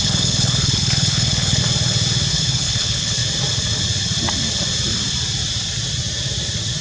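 A steady low, engine-like rumble with a fast, even pulse, under a constant high-pitched buzz.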